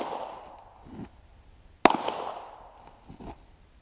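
Two handgun shots about two seconds apart, each a sharp crack trailing off over about a second.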